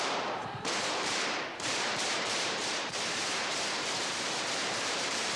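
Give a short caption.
Automatic gunfire from the Civil Guards' guns inside a parliament chamber. A few short bursts come first.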